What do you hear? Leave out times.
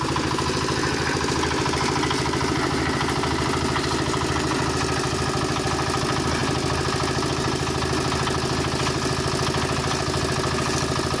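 Engine of a concrete mixer running steadily at one speed.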